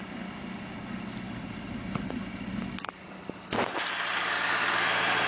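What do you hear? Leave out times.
The 1989 Kawasaki Voyager's four-cylinder engine idles under a loud, steady hiss of CB radio static.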